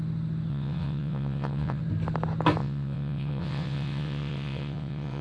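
Steady low machine hum, with a few light clicks and a soft knock about two and a half seconds in.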